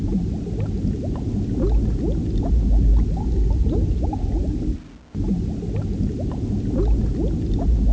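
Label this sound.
water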